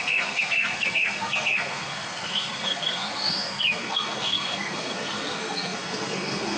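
Oriental magpie-robin (kacer) singing: a quick run of sharp down-slurred notes, then a few higher whistled phrases, falling silent about four and a half seconds in.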